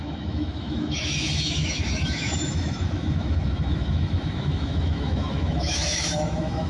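Diesel freight locomotives approaching slowly, their engines rumbling steadily, with two brief high hissing bursts about one and a half and five and a half seconds in.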